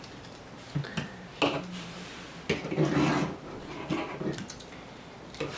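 Hard plastic clicking and rubbing as the joints and panels of a translucent plastic Transformers figure are twisted and snapped into place by hand, with one sharp click about one and a half seconds in and a rough rubbing stretch around the middle.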